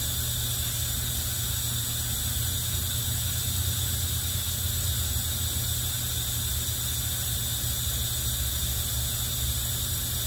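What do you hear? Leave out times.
Steady low hum and hiss of background room noise.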